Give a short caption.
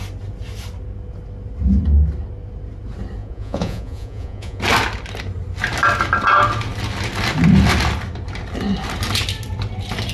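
A small packet of compressor fittings being opened and handled: plastic rustling and small metal sleeves and a clip clinking together in the hand.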